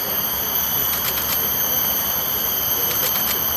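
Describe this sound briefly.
Outdoor ambience: a steady high-pitched whine over an even hiss.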